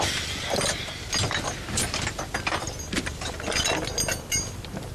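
Someone rummaging through a shed, handling and shifting objects: a run of irregular clicks, clinks and knocks.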